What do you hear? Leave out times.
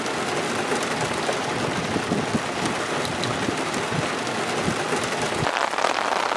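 Heavy rain drumming steadily on the roof of a car, heard from inside the cabin.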